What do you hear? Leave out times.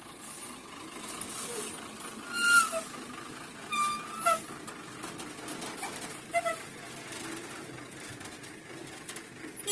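Diesel dump truck running while backing up.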